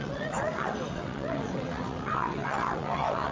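Dogs barking amid people's chatter, busier in the last second or so.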